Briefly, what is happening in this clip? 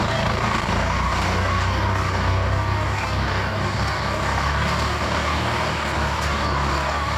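Diesel engine of a Zetor Super 50 Turbo tractor running steadily under load while pulling a plough.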